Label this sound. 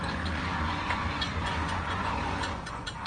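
machine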